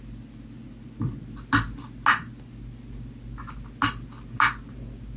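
Ceiling fan pull-chain switch clicking four times, in two pairs about two seconds apart, as the chain is pulled and let go to step the fan to its next speed. A low steady hum from the fan motor runs underneath.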